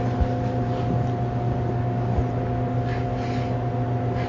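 A few soft strokes of a chef's knife slicing sea cucumber meat on a plastic cutting board, over a steady low machine hum in the kitchen.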